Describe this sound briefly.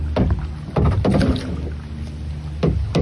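Kayak paddling.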